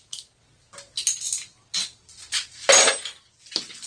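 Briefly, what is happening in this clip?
Short metallic clinks and scrapes as a nut is tightened onto a bolt.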